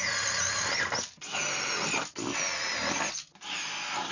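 Power drill with a large bit boring through wooden ceiling joists, in four runs with short pauses between, the motor's whine rising and falling in pitch as the bit loads.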